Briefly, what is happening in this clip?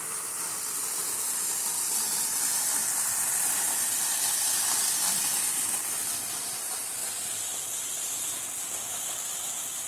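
Waterfall and mountain stream running.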